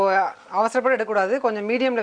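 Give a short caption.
A woman talking in two long stretches with a short pause between, over a faint sizzle of bondas deep-frying in oil.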